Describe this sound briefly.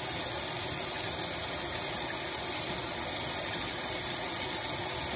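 Kitchen sink spray head running steadily, fine streams of water showering onto a parrot's feathers and into the sink with an even hiss.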